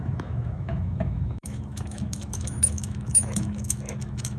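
Metal tags on a dog's collar jingling in a run of light clinks as the dog moves, starting a little under two seconds in, over a low steady hum.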